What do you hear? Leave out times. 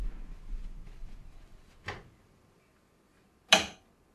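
Irregular knocks and thunks from a white flat-pack bookcase and its glass-paned cabinet doors as they are handled and fitted.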